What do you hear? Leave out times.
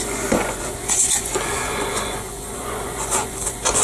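Laser-cut MDF workstation parts being handled and fitted together by hand: scattered light clicks and knocks, with short stretches of scraping as a side panel is pressed onto its tabs and slots.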